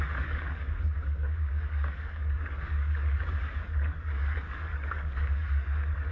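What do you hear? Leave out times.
Water rushing and splashing along the hulls of a Dart catamaran sailing at speed, a continuous hiss of spray, over a heavy steady low rumble of wind buffeting the hull-mounted camera.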